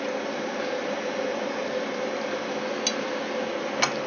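Steady hum and hiss of a running home distillation rig, with one light click about three seconds in.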